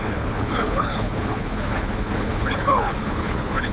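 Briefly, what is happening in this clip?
Steady engine drone inside a light aircraft's cabin during the climb, with several people's voices talking over it, their words lost in the noise.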